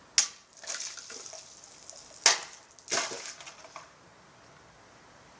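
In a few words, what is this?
sword cut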